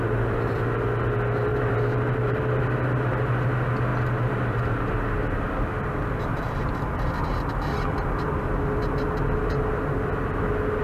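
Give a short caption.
Opel Astra 1.4's four-cylinder petrol engine running at speed, heard from inside the cabin over steady tyre and wind noise.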